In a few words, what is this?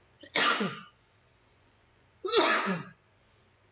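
cough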